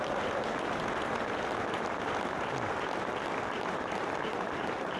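Audience applauding: a dense, steady mass of clapping from a large crowd, easing off slightly near the end.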